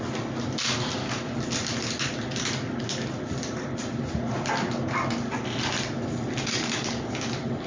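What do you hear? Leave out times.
Boston terrier puppies shuffling and pawing about on blankets and a plush toy: irregular soft rustling and scratching, over a steady low hum.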